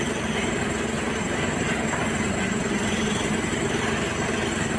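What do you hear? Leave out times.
SANY SY225 excavator's diesel engine running steadily under load with a constant hum.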